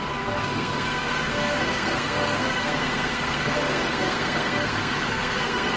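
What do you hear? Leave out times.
Cesspit-emptying vacuum truck running steadily, its engine and suction pump making a continuous drone with a steady whine on top.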